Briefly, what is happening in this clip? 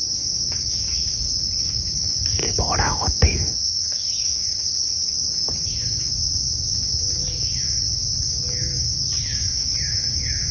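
Steady, high-pitched insect chorus, with several runs of short repeated chirps from another small creature over it.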